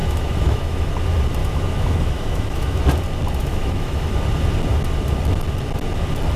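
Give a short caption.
Airbus A320 cockpit noise while taxiing: a loud, steady low rumble from the idling jet engines and cockpit airflow, with a thin steady whine over it.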